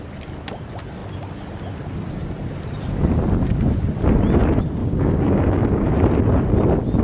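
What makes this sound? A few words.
wind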